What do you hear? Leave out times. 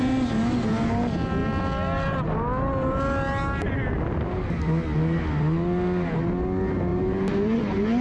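Ski-Doo snowmobile's two-stroke engine revving up and down continuously under throttle while riding through deep powder.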